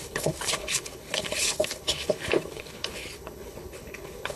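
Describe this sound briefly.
A sheet of white paper being folded into a paper airplane by hand: irregular rustling and sliding as the paper moves, fingers scraping along the folds to crease them, with a few sharper clicks.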